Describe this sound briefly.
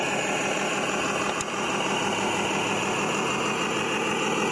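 Engine sound of a radio-controlled MAN tractor truck pulling a low-loader trailer, running steadily.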